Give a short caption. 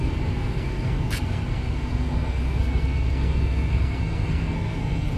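Steady engine and road rumble inside the cab of a Scania semi truck heading down a mountain grade.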